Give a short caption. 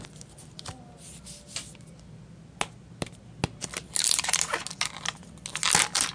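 Handling noise from unpacking a smartphone box: plastic wrap and film crinkling and rustling, cardboard packaging shifting, and scattered sharp clicks and taps. It comes in several bursts with quiet gaps between them.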